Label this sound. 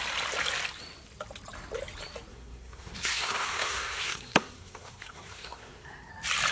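pouring water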